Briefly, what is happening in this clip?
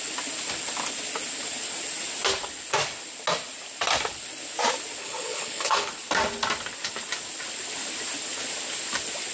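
Hand-tool blows on bamboo.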